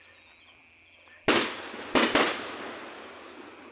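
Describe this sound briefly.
Aerial fireworks bursting with sharp bangs.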